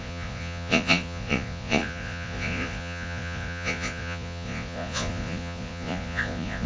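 Light clicks and taps, hard plastic and metal knocking together, as a small brass toy vertical steam engine on a Meccano base is handled with a green spouted bottle. The loudest come as a handful of taps about a half to one and a half seconds in, then a few scattered ones; otherwise near silence.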